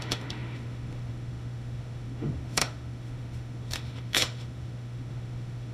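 A few soft taps and clicks from fingers peeling and pressing a paper sticker onto a planner page, the loudest about four seconds in, over a steady low hum.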